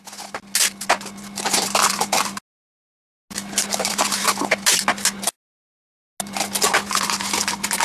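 Small handling noises from hands working at a kitchen worktop: scattered clicks, taps and scratchy rustles over a low steady hum. The sound cuts out to dead silence twice for about a second.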